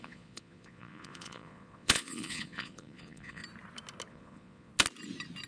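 Two shots from a Catamount Fury II 12-gauge semi-automatic shotgun, about three seconds apart, each with a rumbling echo. Light metallic clinks fall in between, from the struck steel spinner targets.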